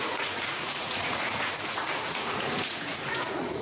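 A room of children applauding, many hands clapping at once, dying down near the end.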